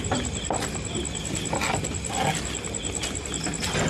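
Insects trilling steadily in a rapid, even pulse, with one sharp click a little under a second in.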